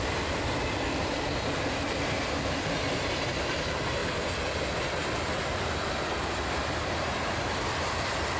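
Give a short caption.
Norfolk Southern mixed freight train's boxcars and tank cars rolling past, a loud, steady rumble of steel wheels on the rails.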